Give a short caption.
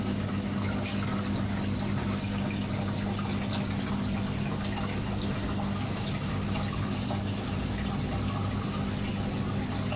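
Water circulating in a nano cube reef aquarium, trickling and dripping steadily, over a steady low hum.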